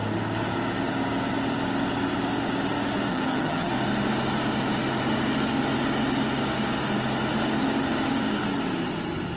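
Ten-wheel dump truck's diesel engine running at steady raised revs to drive the hydraulic hoist while the loaded bed tips up; a loud, even drone that eases off near the end as the bed nears full tilt.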